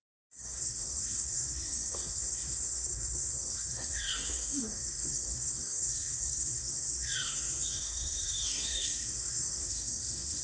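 Outdoor nature ambience: a steady high hiss with a few short falling bird calls, one about a third of the way in and a few more near the end. The sound cuts out completely for a moment just under half a second in.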